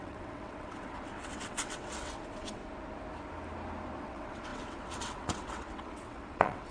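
Small black cardboard box with a foam insert being handled by hand: soft rustling and scraping of the cardboard lid, a few light clicks, then one sharp tap about two-thirds of the way in, the loudest sound.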